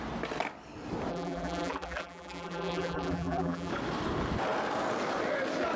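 Skateboard wheels rolling over pavement in a steady rumble, with a few sharp clacks of the board about half a second and two seconds in.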